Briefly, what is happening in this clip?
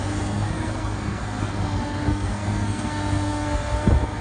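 Cat M316D wheeled excavator's diesel engine running under load with hydraulic whine, its pitch rising and falling slightly as it digs and swings. A few sharp knocks and thuds come as the bucket works and soil drops into the articulated dump truck's bed.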